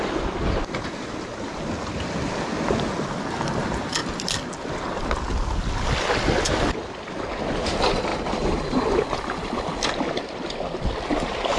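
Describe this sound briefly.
Waves washing against a rocky shore, with wind on the microphone and a few sharp clicks scattered through.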